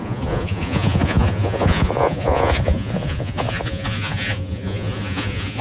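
Labrador mother and puppy play-wrestling on artificial turf: scuffling and rustling, with a run of sharp knocks about one and a half seconds in.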